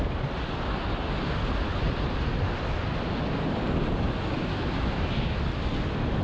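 Whitewater rapids of the Salt River at high flow: a loud, steady rush of churning water around a packraft running through the waves.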